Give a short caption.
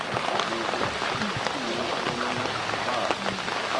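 Steady hiss and patter of falling water, scattered with many small clicks and taps.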